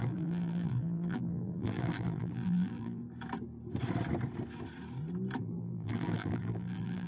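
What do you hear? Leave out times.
Old two-cylinder outboard motor being pull-started by its recoil cord, turning over with a short rising whir on each pull but not catching. It will not run, which the owner puts down to fuel not getting through to the cylinders.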